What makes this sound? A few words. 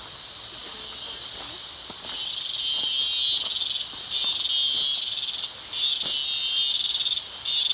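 insects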